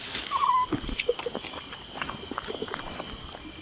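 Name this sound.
insects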